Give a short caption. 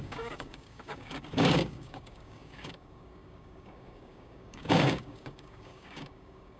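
A car driving slowly, heard from inside the cabin: a steady low engine and road hum with a run of dull thumps.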